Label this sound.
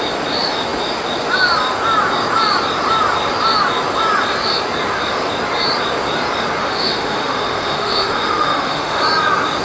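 crickets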